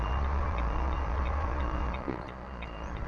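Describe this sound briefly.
Volvo FMX truck's diesel engine running.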